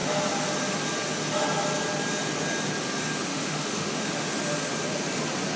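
Steady industrial roar of a steel foundry floor while molten steel is bottom-poured from a ladle into sand molds, with the mold gases burning off in flames. Faint short tones come and go twice in the first two seconds.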